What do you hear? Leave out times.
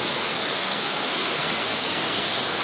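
A waterfall's steady rush of falling water, growing slowly louder.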